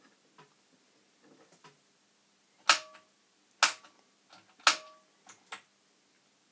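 Front-panel push-button switches of an NAD 3020 amplifier being pressed: three sharp clicks about a second apart, each followed by a brief metallic ring, then a couple of fainter clicks.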